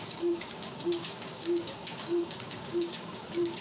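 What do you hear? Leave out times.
Old stationary Ruston Hornsby diesel engine running at a slow, steady speed.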